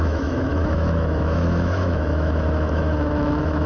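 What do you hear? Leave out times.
Dirt-track race car's engine running hard at racing speed, heard loud from inside the cockpit, its pitch easing and picking up again a few times as it goes around the track.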